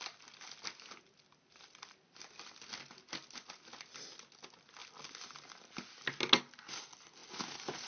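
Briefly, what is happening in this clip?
A paper mailer envelope being opened by hand: crinkling and rustling as it is handled, cut with scissors and torn open.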